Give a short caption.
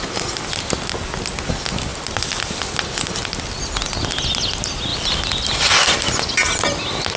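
Wood fire crackling.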